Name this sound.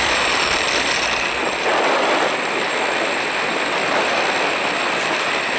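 model airplane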